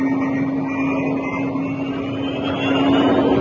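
Myasishchev M-55's twin turbofan jet engines running during a low pass and pull-up, with a turbine whine rising steadily in pitch over a steady low drone. The rushing jet noise grows louder near the end.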